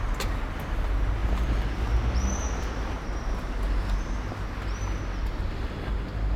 Ascolto il tuo cuore, città. I listen to your heart, city. Several chapters **SCROLL DOWN FOR ALL RECORDINGS** - Another morning far walk AR with break in the time of COVID19 Soundwalk
"Another morning far walk AR with break in the time of COVID19" Soundwalk
Chapter LXIX of Ascolto il tuo cuore, città. I listen to your heart, city
Thursday May 7th 2020. Walk to a borderline far destination: round trip. The two audio files are joined in a single file separated by a silence of 7 seconds.
first path: beginning at 7:40 a.m. end at 8:08 a.m., duration 28’14”
second path: beginning at 10:05 a.m. end al 10:41 a.m., duration 35’51”
Total duration of audio file: 01:04:13
As binaural recording is suggested headphones listening.
Both paths are associated with synchronized GPS track recorded in the (kmz, kml, gpx) files downloadable here:
first path:
second path: